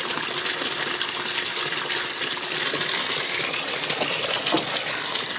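Water from an aquaponics bell siphon pours in a thick, steady stream into a plastic barrel fish tank, splashing into the water's surface. The gush is the siphon having kicked in and draining the grow bed above at full flow.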